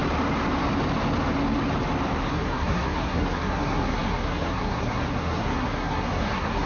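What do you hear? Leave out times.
An Irish Rail train's engine running in the station.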